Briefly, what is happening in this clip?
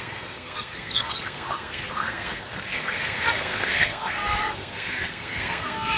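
Black-headed gull colony calling: many short, harsh gull calls, faint and overlapping, scattered throughout.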